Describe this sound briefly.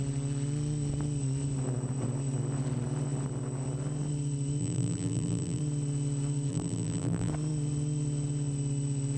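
Quadcopter's electric motors and propellers humming steadily at close range, with a thin high whine above.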